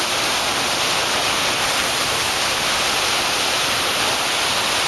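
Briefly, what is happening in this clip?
Steady rushing noise of a ship's wake churning white water behind the stern.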